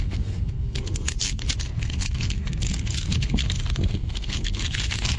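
Wind buffeting the microphone in a steady low rumble, with irregular splashes and slaps of sea water against a kayak.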